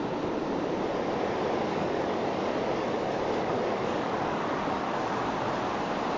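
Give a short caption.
Steady rushing of flowing water from a mountain stream.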